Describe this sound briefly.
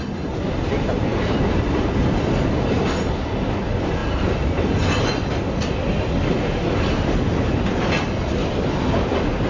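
Freight train of curtain-sided pulp boxcars rolling past close by: a steady, loud rumble of steel wheels on rail, with a scattering of short sharp clacks as wheel sets cross the rail joints.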